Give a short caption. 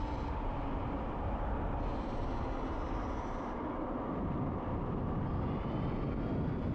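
Dualtron X Limited electric scooter riding at speed: heavy wind and road rumble on the microphone, with the hub motors' thin whine gliding up and down in pitch as the speed changes.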